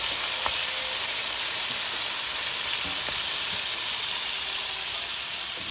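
Seasoned beef short ribs sizzling steadily as they brown in oil over high heat, with a few light taps early on. The sizzle eases slightly near the end.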